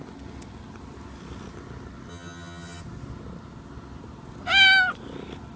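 Domestic cat meowing once, a short call of about half a second, near the end.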